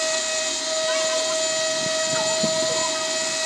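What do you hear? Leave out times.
Handheld electric engraving pen whining steadily as its fine bit grinds into a glass bottle.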